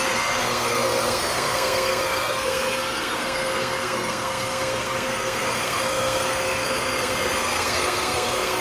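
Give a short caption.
Upright PowerGlide Pet vacuum cleaner running on carpet: a steady motor hum with a constant tone, pushed back and forth over the pile.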